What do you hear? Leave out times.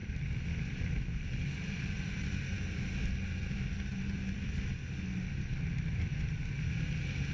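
Snowmobile engine running at speed along a snow trail.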